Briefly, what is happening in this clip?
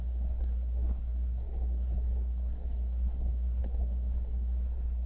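Steady low electrical hum with a slight regular pulsing in level, with no other sound over it.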